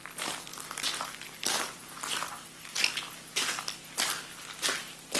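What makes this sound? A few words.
footsteps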